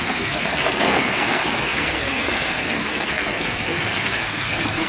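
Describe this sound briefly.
Steady rush of water pouring into a shallow tiled fish tank, with scattered short splashes as rohu thrash and a hand net and wading legs move through the water.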